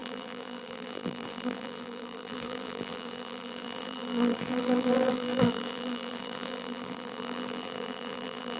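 Asian honeybees (Apis cerana) buzzing steadily around their comb as it is handled, the swarm's hum swelling louder for a second or so around the middle.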